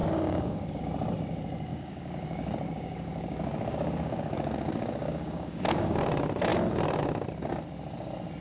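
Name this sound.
motorcycle engine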